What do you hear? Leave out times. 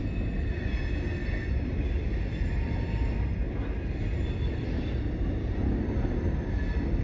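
Transfer freight train rolling past: a steady rumble of steel wheels on rail, with a faint high-pitched squeal of the wheels.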